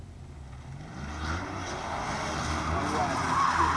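Car engine accelerating hard through an autocross cone course, its pitch climbing, with tyre noise building and starting to squeal near the end.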